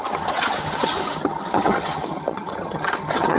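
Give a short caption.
Rustling, clicks and jingling of a police officer's duty gear and body camera as he moves in the driver's seat of a car and climbs out.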